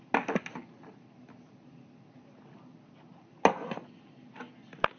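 Small objects being handled and set down in a toy house: a few sharp knocks and clatters, a cluster soon after the start, the loudest a little past the middle, and a couple more near the end.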